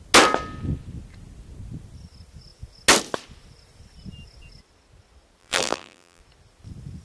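Three rifle shots from a Savage B-Mag bolt-action in 17 Winchester Super Magnum rimfire, spaced about two and a half seconds apart, each a sharp crack with a short trailing echo.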